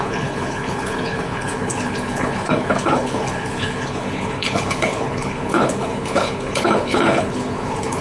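Bourbon poured from a glass bottle into a plastic cup, then a few sharp knocks as the bottle and cup are set down and handled on a stone countertop, over a steady background hum.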